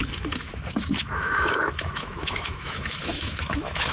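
Scattered small clicks, taps and scrapes of sea urchin shells and utensils being handled while people eat the roe by hand, with a short hiss about one and a half seconds in.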